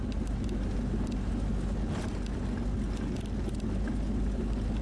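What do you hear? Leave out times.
1957 Škoda 440 Spartak's four-cylinder engine running steadily as the car drives, heard inside the cabin over road noise, with a few knocks along the way.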